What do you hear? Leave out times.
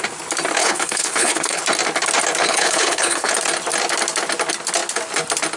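Towed go-kart rattling and clattering over bumpy ground: a fast, dense run of clicks and knocks from the kart's frame and loose parts as it rolls.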